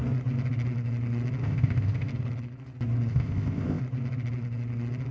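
Steady low hum of a 16-rotor electric multicopter's motors and propellers, dipping briefly about three seconds in.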